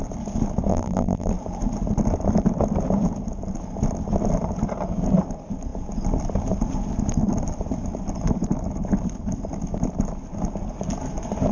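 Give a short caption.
Mountain bike rattling over a rough trail on a fast descent: a dense, irregular run of knocks and clatters over a steady low rumble.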